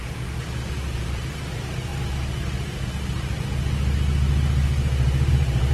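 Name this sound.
drone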